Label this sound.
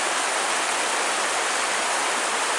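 water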